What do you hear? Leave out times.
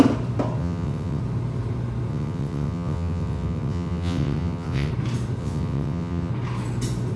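A steady low hum of kitchen background.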